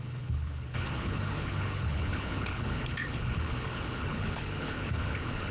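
Steady workshop machinery hum with a few light metallic clinks as a car suspension arm and its parts are handled.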